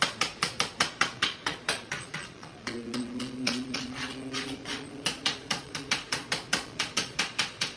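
A metal utensil beating mashed potatoes in a metal saucepan, clacking against the pan in a fast, even rhythm of about five strokes a second that eases briefly near the middle.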